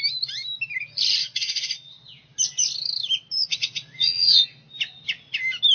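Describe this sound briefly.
Oriental magpie-robin singing hard in its aggressive fighting mode, phrase after phrase of varied whistles, trills and chirps with short pauses between, pouring out its full repertoire.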